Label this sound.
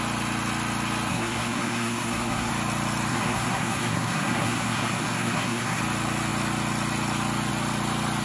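generator engine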